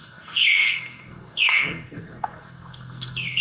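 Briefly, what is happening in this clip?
A bird calling over and over.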